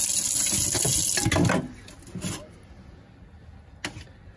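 Kitchen faucet running into a stainless-steel sink where water stands over a drain that is still clogged. A couple of clunks come just before the water cuts off suddenly, about two seconds in. A single faint click follows near the end.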